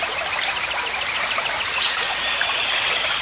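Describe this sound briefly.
Forest ambience.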